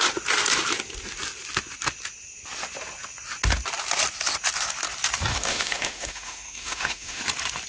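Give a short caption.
Aluminium foil crinkling and rustling in irregular bursts as a foil-wrapped fish is handled and opened, with scattered metal clinks from utensils on the pans. Insects trill steadily behind.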